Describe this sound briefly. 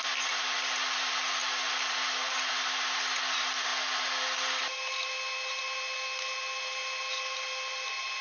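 Steady shop hum with a faint whine, broken by scattered light clicks and taps from stainless steel flat bars and tape being handled on a steel table.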